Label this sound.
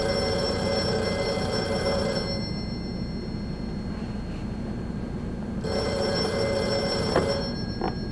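telephone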